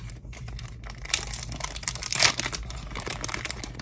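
Pokémon booster pack's foil wrapper crinkling and tearing as it is opened by hand. The crackle is thickest from just over a second in and loudest a little before the middle.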